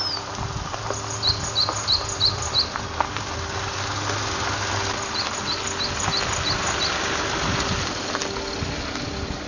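A Land Rover Discovery 4 driving slowly along a dirt track, its engine a low steady rumble. Over it, a songbird sings a quick phrase of chirps alternating between a high and a lower note, three times.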